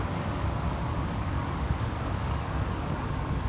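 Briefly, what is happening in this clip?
Cabin noise of a rubber-tyred Alstom NS-93 metro train running at speed on its guideway: a steady low rumble with a faint steady whine.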